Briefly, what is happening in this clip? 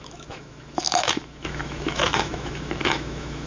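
Close-up chewing of a crisp blanched scallion roll (jjokpa ganghoe).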